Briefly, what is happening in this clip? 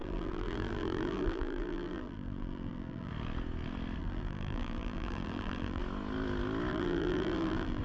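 Off-road racing motorcycle engine revving hard, its pitch rising and falling again and again as the rider works the throttle and shifts, over a constant low rumble and rattle from the bike on rough ground.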